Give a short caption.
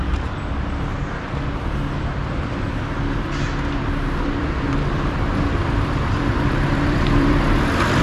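A car drives past on the street.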